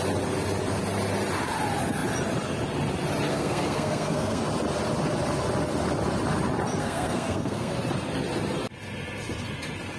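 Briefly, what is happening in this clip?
Volvo dump truck's diesel engine running under way, heard from inside the cab with road and cab noise over a dirt road.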